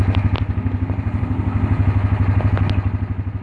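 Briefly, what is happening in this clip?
Honda Foreman ATV engine running steadily as the quad wades through deep pond water.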